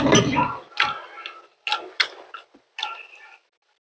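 A person chewing close to the microphone, with wet lip smacks and sharp mouth clicks. The clicks come thick in the first second, then singly about a second apart, and stop a little before the end.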